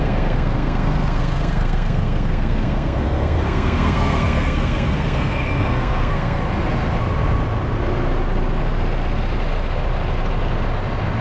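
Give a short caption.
Road traffic heard from a moving vehicle: a steady low engine and road rumble, with motorbikes and cars close by.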